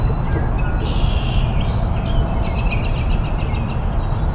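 Outdoor ambience: small birds chirping in quick repeated runs of high notes over a steady low rumble.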